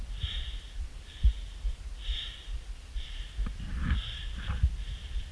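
A person breathing hard close to the microphone, a breath about every second, with low bumps and a few sharp knocks from movement.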